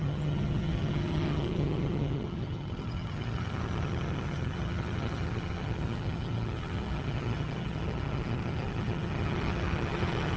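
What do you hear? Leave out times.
Minibus engine running steadily on the move.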